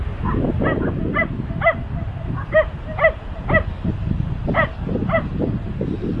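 A dog barking repeatedly, about ten short barks over five seconds, then stopping, with a low rumble of wind or surf underneath.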